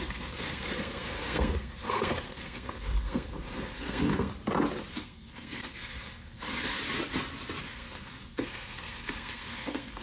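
Bubble wrap rustling and crinkling as a car taillight is pulled out of it, with a few louder crackles about one and a half and four and a half seconds in, then quieter handling.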